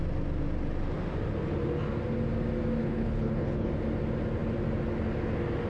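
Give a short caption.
Scania L94UB bus's diesel engine and ZF automatic gearbox heard from inside the saloon as the bus drives.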